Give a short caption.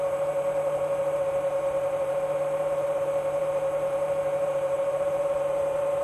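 Motors and propellers of a Chimera 7 long-range FPV quadcopter running at steady cruise throttle: a continuous whine whose pitch wavers only slightly, dipping briefly in loudness a few times.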